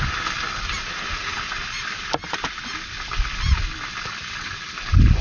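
Kitchen knife cutting carrots on a plastic cutting board: a few sharp knocks of the blade striking the board, one about two seconds in and a quick pair near the end, over a steady background hiss.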